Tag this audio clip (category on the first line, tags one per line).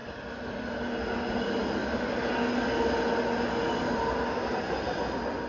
Sound effects > Vehicles
rain
tampere
tram